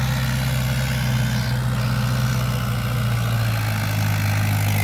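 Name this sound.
tractor engine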